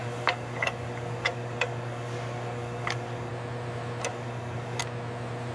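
About seven sharp metallic clicks at irregular intervals, the first the loudest, as metal rifle receiver parts are fitted together by hand, over a steady low machine hum.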